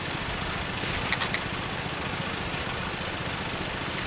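A van's engine idling with a steady low rumble, plus a few faint clicks about one and a half seconds in.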